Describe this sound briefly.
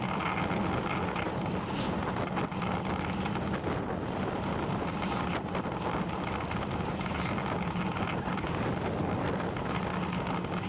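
Steady road noise of a bicycle rolling along a tarmac lane: tyre rumble with a constant hum, and a few sharp clicks.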